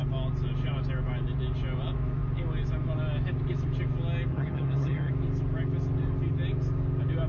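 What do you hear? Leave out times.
Car engine and road noise heard from inside the cabin at highway speed.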